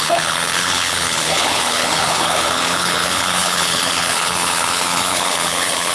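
Modified diesel pulling tractor running flat out under full load as it drags the weight-transfer sled, a loud, steady engine drone.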